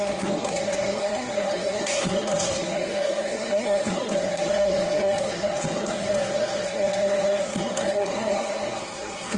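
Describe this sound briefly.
Bag feeder, conveyor belt and thermal transfer overprinter running.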